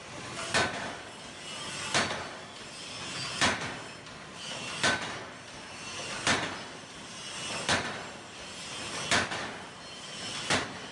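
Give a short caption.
Hydraulic open-die forging hammer, converted from an old steam-pneumatic hammer, striking a red-hot flange blank.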